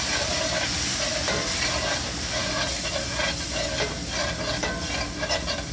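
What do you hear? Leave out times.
A hot flour-and-oil roux sizzling and steaming in a cast-iron skillet as water is stirred into it to make gravy. A slotted spatula scrapes the pan.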